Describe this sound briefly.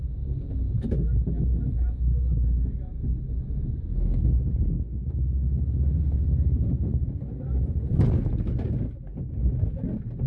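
An off-road vehicle's engine runs and revs under load while crawling over rock, with sharp knocks from the rocks.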